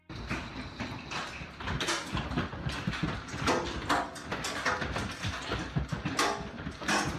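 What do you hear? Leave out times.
Heavy hail pelting down: a dense clatter of hailstones striking, with frequent louder sharp cracks.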